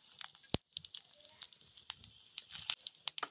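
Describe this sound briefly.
Dried red chillies and cumin seeds sizzling in hot oil in an iron wok for a tempering. A steady high hiss runs under a rapid, irregular scatter of sharp crackles and pops.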